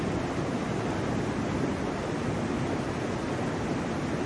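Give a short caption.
Waterfall: a steady, loud rush of falling water.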